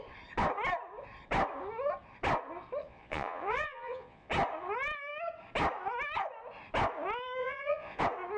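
Staffordshire Bull Terrier barking sharply about once a second, with high, wavering whining howls between the barks: demand barking for a treat the owner is holding out.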